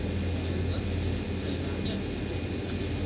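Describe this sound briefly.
Steady low mechanical hum with a faint constant high whine from wall-mounted air-conditioning units running.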